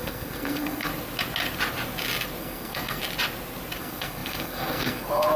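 Scissors snipping through a printed paper card: a series of faint, irregular snips and paper rustles, with a brief squeak near the end.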